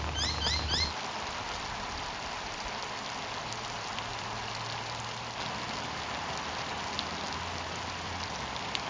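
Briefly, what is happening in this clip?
Steady rain falling.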